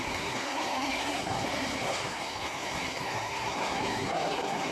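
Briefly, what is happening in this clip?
Container freight train passing through at speed.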